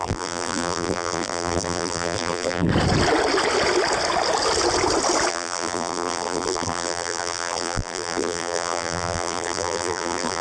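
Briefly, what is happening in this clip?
River water heard through a submerged camera: a muffled, dull water noise with the highs cut off.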